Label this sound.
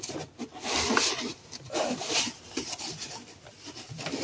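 cardboard box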